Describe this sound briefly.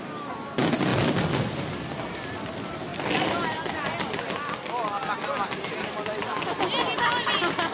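Aerial fireworks bursting overhead.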